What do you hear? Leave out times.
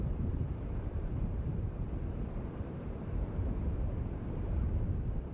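Colorado River water rushing over boulders and through a rapid: a steady, loud rush with a deep rumble underneath.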